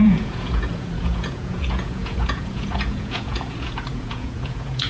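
Close-miked chewing of a sushi roll coated in crushed hot Cheetos: irregular wet mouth clicks and smacks a few times a second, with a sharper click near the end.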